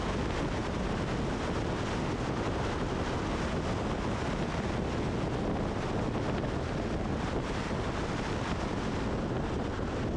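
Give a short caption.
Steady road noise of a car driving at speed: a low tyre and wind rumble with no pitch changes or breaks.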